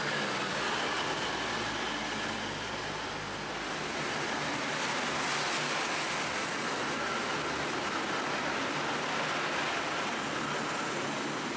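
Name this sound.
diesel train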